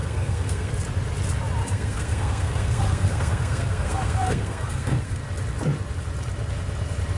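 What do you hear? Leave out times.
Car engine running, a steady low rumble heard from inside the car with its window open, with faint voices in the background.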